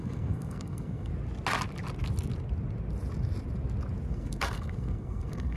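An animal crunching dry kibble from a plastic tray: fine crackly chewing, with three sharper cracks at the start, just under one and a half seconds in and just under four and a half seconds in. A low rumble runs underneath.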